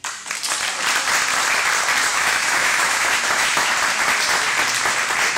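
Audience applauding. The clapping breaks out suddenly just after the start and keeps up steadily.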